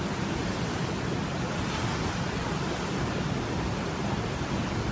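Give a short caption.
Heavy ocean surf.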